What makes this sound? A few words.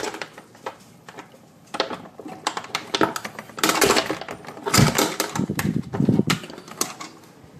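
knocking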